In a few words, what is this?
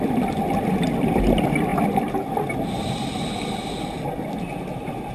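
scuba regulator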